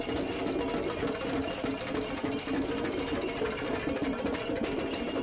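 Chenda melam: a massed ensemble of chenda drums beaten in rapid, unbroken strokes, with ilathalam hand cymbals clashing and ringing along. It is loud and dense throughout.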